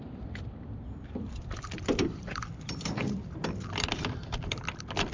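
Keys and the metal latch of an enclosed cargo trailer door jingling and clinking as the door is worked, a quick run of sharp metallic taps starting about one and a half seconds in, over a low steady rumble.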